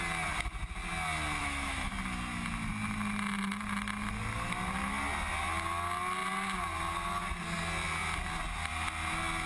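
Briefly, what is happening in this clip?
Kawasaki Ninja 250R's parallel-twin engine heard onboard at full track pace, its pitch climbing as it accelerates and dropping off under braking several times over, with a few brief cuts where gears are shifted. Wind rushes over the bike throughout.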